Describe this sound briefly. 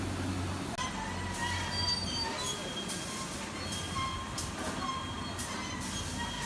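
Conveyor and bagging machinery running in a bulk urea handling plant: a steady low hum under a rushing noise.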